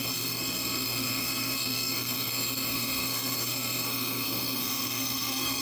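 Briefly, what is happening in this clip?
Spectroil M/N rotating-disc oil analyzer during its measurement burn: a steady electrical buzz and hiss with several high whining tones, from the arc between the carbon rod electrode and the spinning carbon disc as it burns the oil sample.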